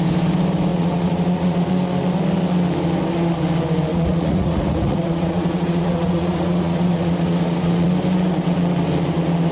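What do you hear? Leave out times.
Blade 350 QX quadcopter's four brushless motors and propellers droning steadily, recorded from the onboard camera on the aircraft itself.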